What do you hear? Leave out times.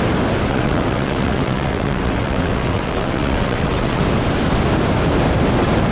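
Ocean surf breaking and washing up a sandy beach.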